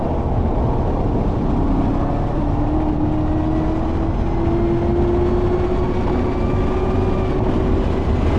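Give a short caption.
Chevrolet Camaro ZL1 1LE's supercharged 6.2-litre V8 under hard acceleration on a racetrack.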